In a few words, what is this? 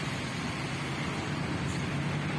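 motorcycle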